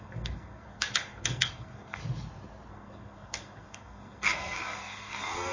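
Light clicks of switches being handled, then a click about four and a half seconds in as the homemade drill's 775 DC motor, fed 12 volts, starts and runs with a whine that grows louder and wavers in pitch.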